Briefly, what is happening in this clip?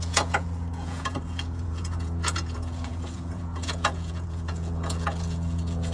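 Scattered metallic clinks and clicks of hand tools and car parts being handled, over a steady low hum.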